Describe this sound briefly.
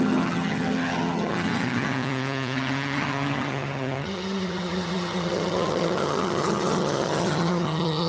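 Rally cars at full throttle on a gravel stage. The engines rev high and drop in steps through gear changes as each car passes.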